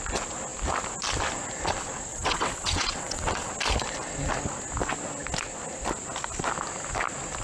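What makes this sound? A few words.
footsteps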